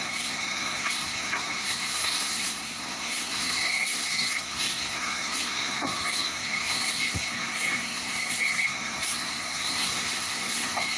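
Large vertical band saw ripping a log: a steady high hiss of the blade cutting the wood, pulsing evenly about twice a second, with a few short knocks from the log being handled on the table.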